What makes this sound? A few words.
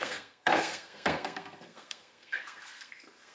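mud pan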